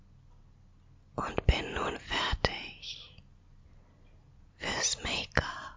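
A woman whispering two short phrases close to the microphone, with a few sharp clicks among the whispers.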